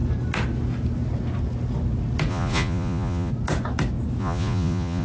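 Hard-boiled egg tapped against the counter to crack its shell: five sharp taps, one early, then two pairs about a second apart, the loudest a little over three and a half seconds in.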